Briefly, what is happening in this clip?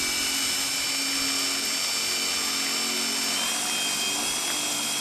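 Small cordless impact driver spinning a converted car water pump's impeller, running steadily at high speed with a high-pitched whine as it pumps water up a six-foot pipe.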